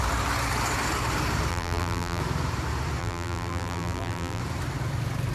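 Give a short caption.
Street traffic with motorbike engines running close by as a steady low rumble.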